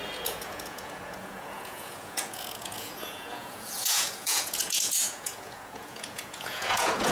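Clear plastic iPod touch box being opened by hand: quiet at first, then several sharp plastic clicks and crackles about four to five seconds in, and a longer scraping slide near the end as the lid is worked off its base.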